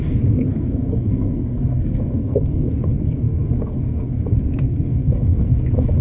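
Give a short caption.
Muffled underwater ambience: a deep, steady rumble with faint scattered clicks and pops.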